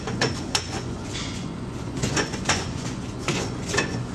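Galvanized steel tubes clinking and tapping against the metal channel of a stall grill as they are fitted in by hand: a string of light, irregular metallic clicks.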